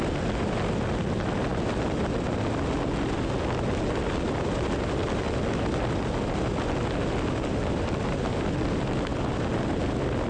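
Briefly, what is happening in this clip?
Steady wind buffeting the microphone of a camera on a moving vehicle at road speed, mixed with a low rumble of road and engine noise.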